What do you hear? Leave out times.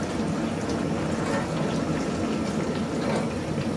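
Beko DSFN 6631 dishwasher running an empty first wash on program 1: water spraying and sloshing inside the closed tub, a steady wash sound with a few faint splashes.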